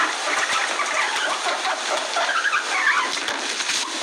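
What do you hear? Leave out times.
Guinea pigs squeaking and chirping in many short, overlapping calls.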